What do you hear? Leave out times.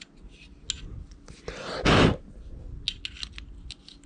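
Small clicks and scrapes of a Leatherman multitool's flat screwdriver blade working in the battery cap of a red dot sight, the cap spinning without catching its threads.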